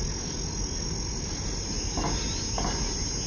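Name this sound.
freight train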